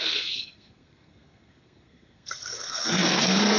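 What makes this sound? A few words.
snoring man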